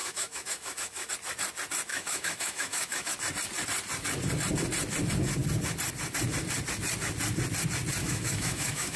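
Hand saw cutting through a storm-broken jackfruit branch in quick, even back-and-forth strokes, angled downward. The strokes grow louder and deeper from about halfway through.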